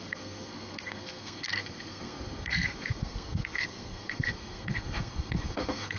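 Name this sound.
ceiling fan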